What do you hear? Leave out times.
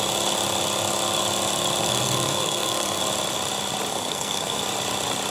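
Sewing machine running fast during freehand embroidery, its needle stitching steadily.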